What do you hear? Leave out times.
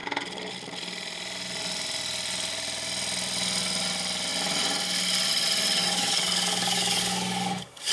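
A gouge cutting a spinning wooden blank on a wood lathe: a steady rushing, scraping noise of shavings coming off the wood.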